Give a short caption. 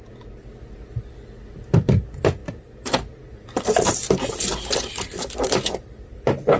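Handling noises of a phone repair with a precision screwdriver and small screws.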